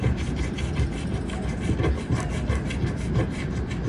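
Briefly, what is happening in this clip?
A coin scraping the coating off a scratch-off lottery ticket in rapid, repeated strokes.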